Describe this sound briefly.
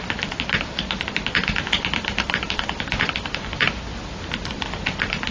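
Typing on a Tofu65 custom mechanical keyboard with lubed Gateron Ink V2 Black linear switches, a carbon fiber plate, case foam and a tape mod, under GMK keycaps.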